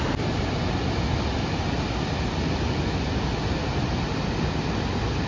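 Steady rushing roar of the Detian–Ban Gioc waterfall, an even noise heavy in the low end.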